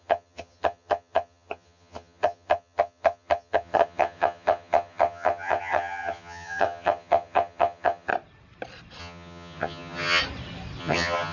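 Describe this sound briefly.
A steel cleaver chopping soaked dried red peppers on a thick wooden chopping board.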